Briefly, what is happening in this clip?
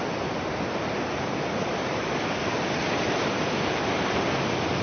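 Ocean waves breaking and washing up a sandy beach: a steady rush of surf.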